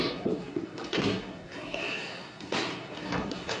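A lifter's short, sharp breaths and movement noises while setting up under a barbell for a maximum bench press attempt; three short bursts come a second or more apart, with light taps between.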